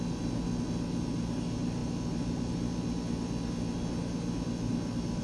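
Ceiling fan running: a steady low hum with a faint hiss.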